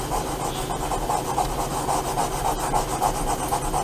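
A hard graphite stick, about as hard as a 5H pencil, being scrubbed back and forth on sketchbook paper to lay down shading, in quick, even strokes at about four a second.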